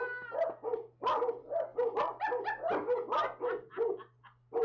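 Dog barking and yipping in a fast run of short, high calls, about three or four a second, with brief pauses.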